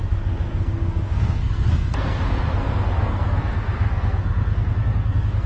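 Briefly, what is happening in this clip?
Motorcycle engine running as the bike pulls away from a stop.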